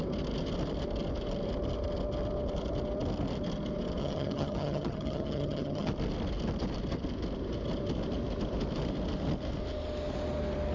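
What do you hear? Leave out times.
Steady, loud outdoor street noise: a constant low rushing.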